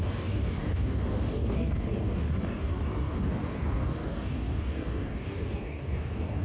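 City street traffic: cars driving past a street crossing, a steady noisy wash with a strong low rumble.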